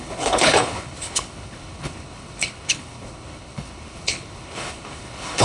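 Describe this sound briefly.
Scissors snipping baker's twine, trimming the ends of a tied bow: a few separate short, sharp snips spread through.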